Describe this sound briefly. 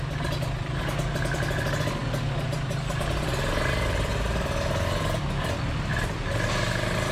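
Kawasaki Ninja motorcycle engine running while riding.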